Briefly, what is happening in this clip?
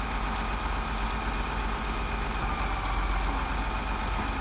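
Caterpillar D7F dozer's diesel engine running steadily.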